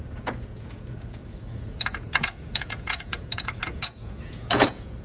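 Metal clicks from a wrench working an injector fuel line fitting: a single click early, then a quick irregular run of clicks for about two seconds, then one louder clunk near the end.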